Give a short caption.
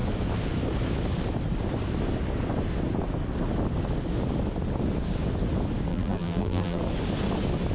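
Strong wind buffeting the microphone in a steady low rumble, with choppy waves washing and slapping against a concrete shore wall.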